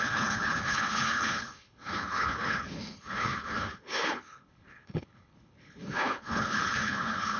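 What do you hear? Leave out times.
Hand filing and polishing on the nose of a silver-steel cam lobe.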